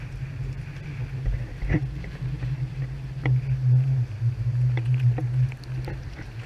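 Ocean surf washing over wet sand, heard as a steady, muffled low rumble, with a few sharp clicks.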